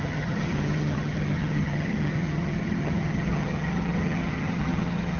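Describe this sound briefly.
Steady hum of a running motor.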